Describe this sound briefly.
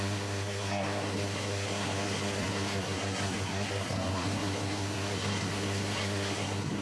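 Steady low hum and running noise of a 2013 SMW traction elevator car travelling up its shaft.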